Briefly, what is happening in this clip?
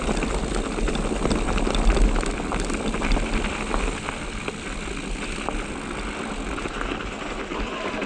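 Mountain bike rolling along a rocky dirt trail: steady tyre noise over loose stones, with scattered clicks and rattles from the bike and a low rumble underneath.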